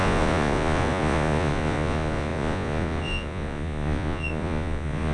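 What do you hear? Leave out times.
Wind and engine noise on board an open Caterham 7 driven on track: a steady rush of wind over the mounted camera's microphone with the engine underneath.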